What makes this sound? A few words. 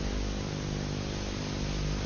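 electrical hum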